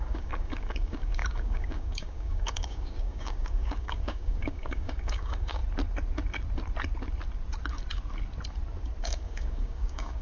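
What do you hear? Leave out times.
Close-up biting and chewing of chocolate-coated ice cream bars with a nut coating. The hard chocolate shell cracks and crunches in many small, sharp, irregular clicks over a steady low hum.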